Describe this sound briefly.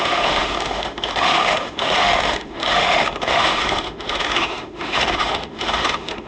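Fingers tapping and typing on a computer keyboard: rapid runs of key clicks that come in clusters.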